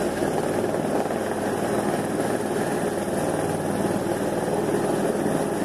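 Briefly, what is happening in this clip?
Rescue helicopter overhead at close range, its rotor and engine running at a steady, loud level with a fast, even rotor chop.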